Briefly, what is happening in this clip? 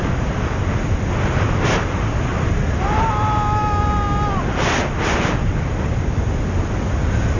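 Freefall wind rushing over an action camera's microphone during a tandem skydive, a loud steady roar with brief gusty swells.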